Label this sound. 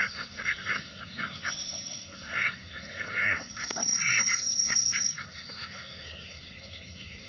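duck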